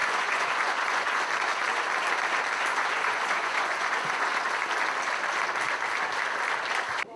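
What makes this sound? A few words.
applause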